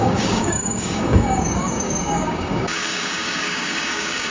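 Steam train running, heard from the carriage: wheels rumbling on the rails with a faint thin squeal. About three seconds in it cuts abruptly to a loud, steady hiss of steam from a small tank locomotive standing still.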